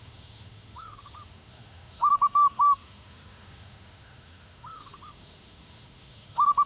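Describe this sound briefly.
Zebra dove cooing.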